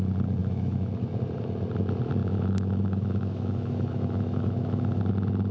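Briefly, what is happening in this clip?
Motorcycle engine running at a steady low speed, its pitch rising and falling a few times as the throttle changes.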